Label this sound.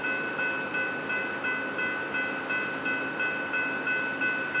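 crossing bell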